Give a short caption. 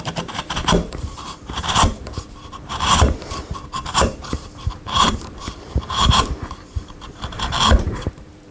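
A bevel-edge chisel paring thin shavings from wood by hand.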